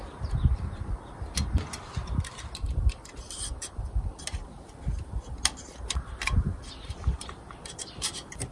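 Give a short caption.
Small clicks and taps of hands handling finned aluminium CPU heatsinks and wires of a thermoelectric generator module.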